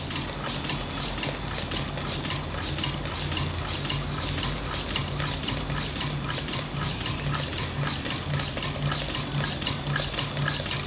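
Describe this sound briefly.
Homemade gamma Stirling engine running slowly, with a steady rapid clicking over a low hum, a sound like an old engine.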